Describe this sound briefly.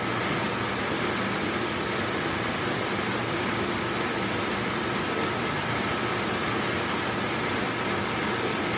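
Large commercial dishwashing machine running: a steady, unbroken machine noise with a low hum and a thin steady whine over it.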